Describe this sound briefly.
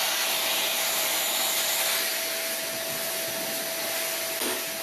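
Canister vacuum cleaner running, a steady suction hiss with a steady whine.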